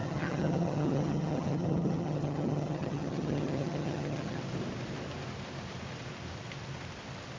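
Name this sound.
thunderstorm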